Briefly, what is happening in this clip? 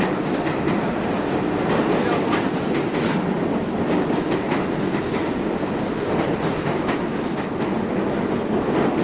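New York City R46 subway train running out of the station past the platform, wheels clicking over the rail joints.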